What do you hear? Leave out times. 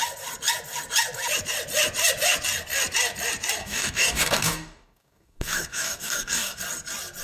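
Hand hacksaw cutting metal stock clamped in a bench vise, in quick regular strokes.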